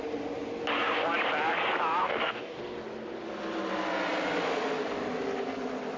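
A pack of NASCAR Xfinity stock cars with V8 engines running at full throttle in a steady drone as the field takes the green flag. About a second in comes a short spotter's call over the team radio.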